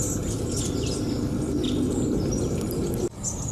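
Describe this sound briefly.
A flock of bushtits giving many short, high twittering calls, scattered irregularly throughout, over a steady low outdoor background hum.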